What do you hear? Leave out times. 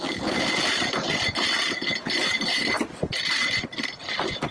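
Sailboat sheet winches ratcheting, the pawls clicking, as crew haul a line in by hand and crank it with a winch handle.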